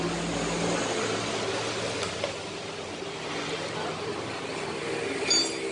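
Steady mechanical hum and workshop background noise, with a short ringing clink of a hand tool on metal about five and a half seconds in.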